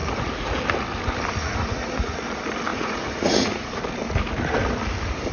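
Mountain bike rolling downhill on a dirt singletrack: a steady rush of tyre and wind noise with scattered small knocks and rattles, and a brief louder rush about three and a half seconds in.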